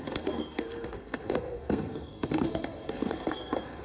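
Aerial fireworks bursting: an irregular run of sharp bangs and cracks, about two to three a second.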